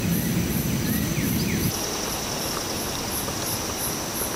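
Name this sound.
cricket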